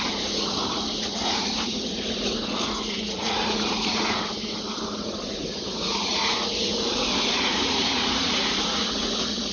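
Aerosol spray can hissing steadily as silver paint is sprayed onto a masked alloy rim, stopping at the end.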